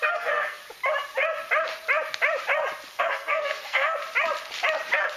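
Beagle hounds baying on a trail: short, arching, repeated barks, about three a second, sometimes overlapping as more than one hound gives tongue.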